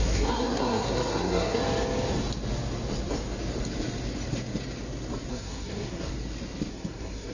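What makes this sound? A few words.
train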